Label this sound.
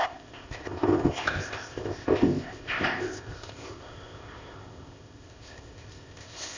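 wooden panels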